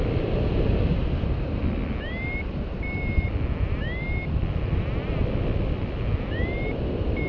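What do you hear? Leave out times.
Steady wind rushing over the microphone in flight.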